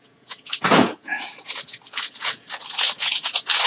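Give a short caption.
Gold foil wrapper of a Gold Standard football card pack being torn open and crinkled by gloved hands: a dense run of crackles and rustles, starting with a couple of duller knocks.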